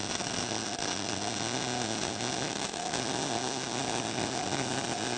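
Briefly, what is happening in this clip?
MIG welding arc from a Lincoln Electric Power MIG 210MP running at default settings with shielding gas, laying a bead on 3/16-inch steel plate.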